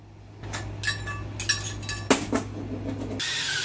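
Ryobi cordless drill with a hole saw cutting through a wardrobe's bottom panel. The drill stops just after the start, and a few light metallic clinks follow. Near the end the drill starts again, its motor whine dipping and rising in pitch as the saw bites.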